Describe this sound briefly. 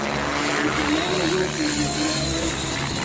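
Electric RC helicopter (Align T-Rex 700E DFC with an Align 800MX 520Kv motor) flying aerobatics: the rotor blades whir steadily with a high motor whine. The low tone wavers up and down as the rotor is loaded through manoeuvres.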